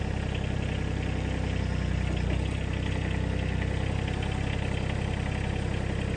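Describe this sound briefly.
Kioti CK30 compact tractor's diesel engine running steadily under load as its front loader carries and sets down a log.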